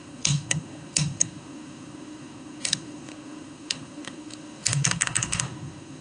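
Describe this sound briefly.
Lubed budget linear mechanical keyboard switches in a VX5 Pro keyboard with a silicone dampener, including AKKO CS Radiant Red and Aflion Iceberg, each tested with one key. The key gets single keystrokes.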